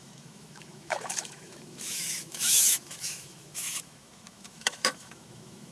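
Splashing water from a hooked carp thrashing at the surface, in several bursts, the loudest about one and a half to two and a half seconds in, followed about four and a half seconds in by two sharp clicks.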